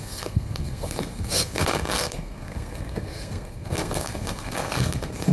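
Gift wrapping paper crinkling and tearing as a Shih Tzu puppy chews and paws at a wrapped present, in irregular bursts with a quieter pause in the middle.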